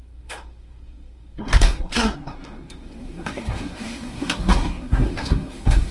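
Hotel room door: a faint click, then the latch clacks and the door swings open with loud thuds about one and a half seconds in. Heavy footsteps and the rustle of bags follow as people walk in across the tiled entry.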